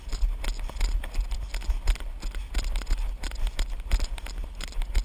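Running footsteps squelching and thudding on a wet, muddy grass trail, heard through a body-worn camera, as a quick uneven series of thuds over a steady low rumble.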